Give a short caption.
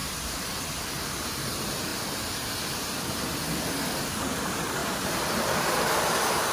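High-pressure wash wand spraying water onto a car, a steady hiss of the jet and spatter on the bodywork.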